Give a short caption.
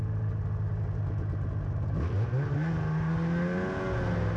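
2000 Ski-Doo Summit 800 snowmobile's two-stroke twin running under a rider.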